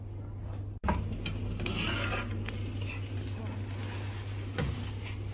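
Chopped bread dumplings sizzling in hot oil in a non-stick frying pan while a metal spatula stirs and turns them, with a few sharp clicks and scrapes of the spatula against the pan. The sizzling and stirring start abruptly about half a second in.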